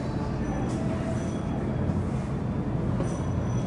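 Steady low room noise, with faint squeaks and scratches from a marker writing on a whiteboard.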